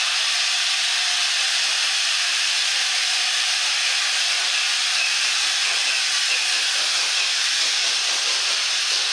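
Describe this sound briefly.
LNER Class A4 Pacific steam locomotive 4464 Bittern hissing steam steadily as it moves slowly past.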